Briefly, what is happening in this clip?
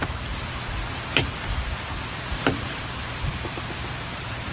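Knife and stainless steel tray clicking and knocking while a Korean melon is peeled and sliced by hand: a handful of sharp, isolated clicks over a faint hiss.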